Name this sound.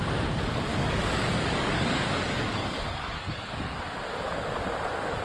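ocean waves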